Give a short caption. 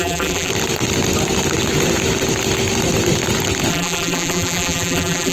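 Rain falling steadily and faintly, with individual drops hitting close by as sharp ticks now and then.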